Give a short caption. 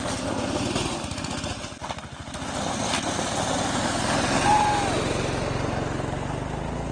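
Go-kart's small engine running hard while its single driven rear tire, worn to a slick, spins on loose gravel and throws stones. The engine noise rises and falls in several stretches, with brief dips in between.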